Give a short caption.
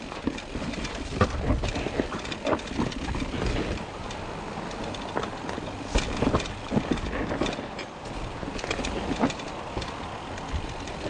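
Mountain bike clattering over a rough, rocky trail: a steady run of sharp knocks and rattles from the bike over tyre noise, with a low rumble underneath.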